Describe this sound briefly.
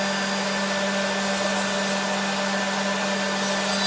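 Table saw running steadily and ripping a wooden strip.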